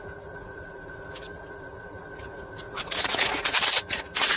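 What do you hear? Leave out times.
Thin plastic wrapper crinkling and tearing as a Miniverse capsule's packaging is pulled open by hand, in a few spells of sharp crackling with quiet pauses between.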